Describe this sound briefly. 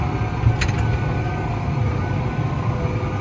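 Tractor engine running steadily, heard from inside the cab while driving over a rough field.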